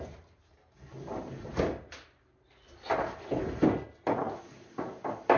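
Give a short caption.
Timber space joist scraping and bumping against wood as it is fed in at an angle and threaded through, in a series of irregular sliding rubs.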